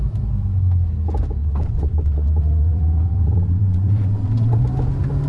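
BMW E30's inline-six engine heard from inside the car while driving, pulling in gear with its pitch rising slowly for a few seconds, then easing back about four seconds in.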